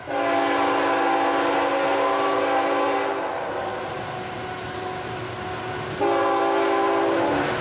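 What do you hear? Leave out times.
Diesel freight locomotive's air horn sounding the grade-crossing signal as the train approaches.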